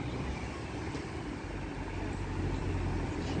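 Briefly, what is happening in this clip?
A car driving, heard from inside the cabin.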